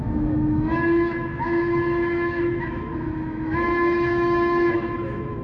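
Steam whistle of C&O 2-6-6-2 Mallet locomotive 1309 sounding two long blasts, the second starting about three and a half seconds in, over the low rumble of the approaching engine.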